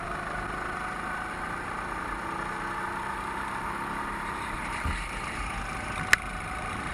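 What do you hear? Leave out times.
Go-kart engines running, a steady drone whose pitch drifts gently up and down.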